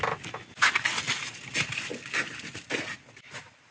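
Rustling and irregular knocks of a UTV's bench seat being handled and set back onto its hooks and spikes in the cab.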